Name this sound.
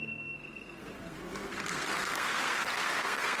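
applause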